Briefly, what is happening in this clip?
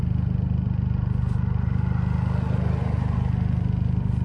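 Steady low drone of a car's engine and road noise heard inside the cabin.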